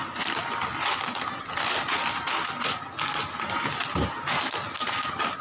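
Clear plastic bags of loose wire ferrules being handled and pulled apart: irregular crinkling and crackling of the plastic, with a soft thump about four seconds in as a bag is set down.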